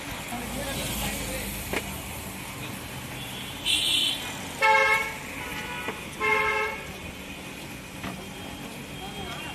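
Vehicle horns honking in street traffic: a short high honk about three and a half seconds in, then two louder honks about a second and a half apart, over steady traffic noise and voices.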